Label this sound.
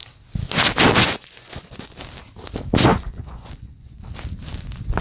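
fabric rustling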